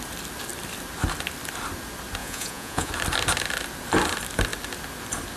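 Silicone spatula working softened butter against a stainless steel bowl: faint squishing and scraping with a few soft taps, the loudest about four seconds in.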